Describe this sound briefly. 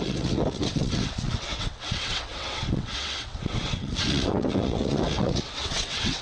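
Irregular thuds and gusts of a person moving quickly on foot across rough grassy ground, with wind and rubbing on a head-worn camera's microphone and many scattered sharp clicks.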